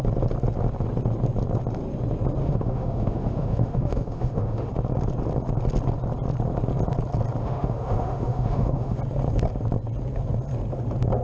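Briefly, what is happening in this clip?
Wind buffeting the microphone over the rumble of a mountain bike rolling along a dirt singletrack, with frequent small rattles and ticks from the bike.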